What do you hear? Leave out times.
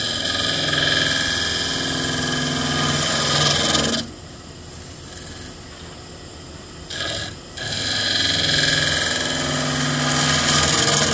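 Turning tool cutting the inside of a white pine bowl spinning on a wood lathe.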